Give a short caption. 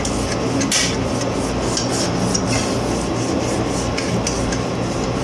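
Silicone pastry brush rubbing and swishing oil across the bottom of a metal baking pan in quick repeated strokes.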